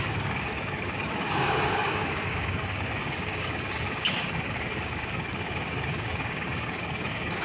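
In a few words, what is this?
machine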